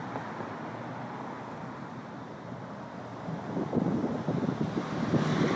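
Street traffic passing: a steady wash of tyre and engine noise, with a car going by near the end. From about three and a half seconds in, wind buffets the microphone in rough gusts.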